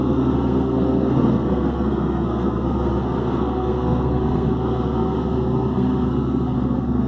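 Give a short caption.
CBT tractor's diesel engine running steadily under heavy load, bellowing deep as it powers a forage harvester chopping corn for silage and blowing it into a trailer.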